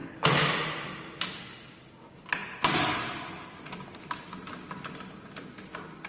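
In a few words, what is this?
handlebar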